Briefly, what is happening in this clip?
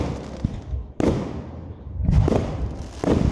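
Aerial firework shells bursting in quick succession.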